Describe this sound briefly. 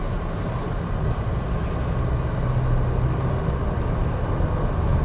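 MG Astor SUV driving at speed on a race track: a steady engine drone mixed with road and tyre noise.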